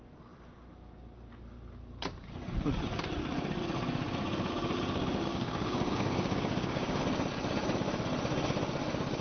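A door clicks a little over two seconds in, then a go-kart engine is heard idling loudly and steadily for the rest of the time.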